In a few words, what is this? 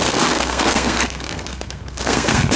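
plastic wrapping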